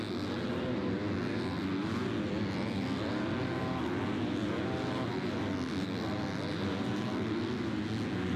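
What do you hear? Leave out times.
Several motocross bikes racing on the track, their engines revving up and falling back over and over, so that their sounds overlap into one continuous, loud mix.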